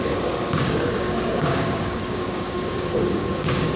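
Basketball bouncing on a gym floor, three sharp thuds, the first two under a second apart, over a steady background murmur of voices.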